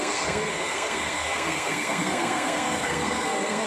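Steady, loud running noise of many workshop machines at once, a dense even drone with a faint constant whine in it.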